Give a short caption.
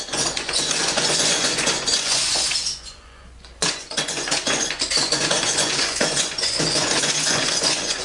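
Metal bottle caps clattering and clinking as they are fed through the slot in the top of a glass-fronted wooden shadow box and drop onto the pile of caps inside, in four long runs broken by short pauses.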